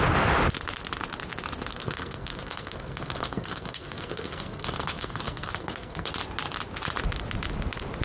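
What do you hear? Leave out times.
Campfire of dry sticks burning briskly, crackling with many sharp, irregular snaps and pops over a soft hiss of flame.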